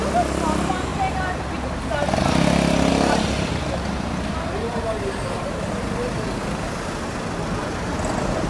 Fullmoon Nachtspaziergang Part VI
Fullmoon on Istanul. Crossing Büyükdere Caddesi. Crossing it for four minutes.